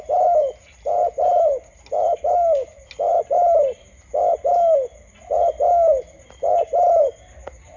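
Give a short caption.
Spotted dove cooing.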